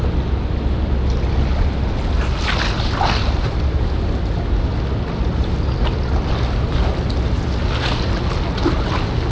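Steady low rumble of a large bulk carrier passing close by, with the wash of water and wind buffeting the microphone. A few short, faint high sounds come through about two to three seconds in and again near the end.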